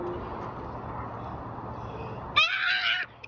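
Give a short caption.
Children's high-pitched squeals and calls over steady outdoor background noise.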